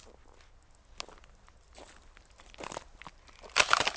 Rumelange, Luxembourg - Breaking ice plates
Walking in big ice plates and breaking it.